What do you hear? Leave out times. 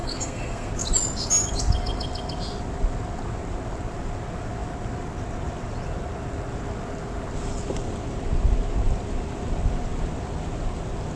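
Wind buffeting the microphone in uneven gusts over a steady faint hum.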